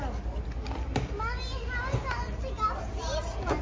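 A young child's excited wordless vocalizing with high, sliding squeals, over a steady low hum, with a few sharp clicks and rustles from a cardboard box being handled.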